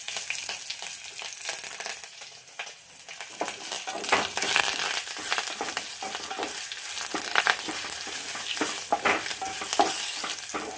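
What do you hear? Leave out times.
Tempering seeds, dried red chillies, crushed onion and curry leaves frying in hot oil in an aluminium pot.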